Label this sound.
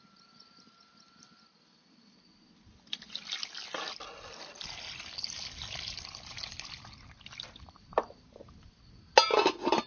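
pot lid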